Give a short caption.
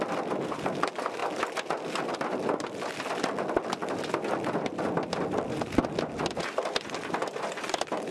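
Large hailstones from a supercell thunderstorm pelting the ground, a dense, continuous clatter of sharp impacts over a steady hiss.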